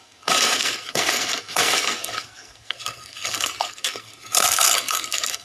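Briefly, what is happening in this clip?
A hatchet chopping into a rotting coconut palm trunk.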